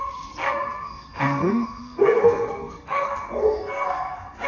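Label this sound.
dog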